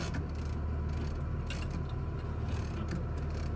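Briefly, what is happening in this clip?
Boat engine running with a steady low drone, under the mechanical clicking and scraping of a big-game fishing reel under load from a hooked bluefin tuna.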